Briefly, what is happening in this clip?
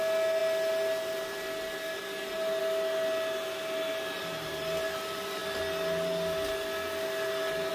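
Shark upright vacuum cleaner running steadily with a high motor whine and a rushing hiss of air. It is pushed back and forth over an area rug, and its level rises and falls a little with each stroke.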